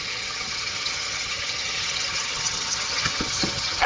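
Ground beef and diced red peppers sizzling steadily in a skillet, with a fine crackle, while a wooden spoon stirs them. A few soft knocks and one sharp click sound near the end.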